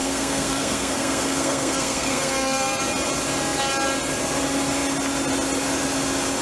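Router in a router table running at speed with a flush trim bit, a steady hum and hiss. The hum breaks for about two seconds in the middle, while a plywood part is pushed past the bit to trim off its tabs.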